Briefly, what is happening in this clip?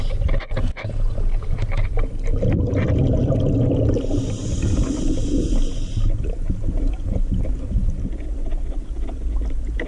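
Scuba diver breathing through a regulator, heard underwater.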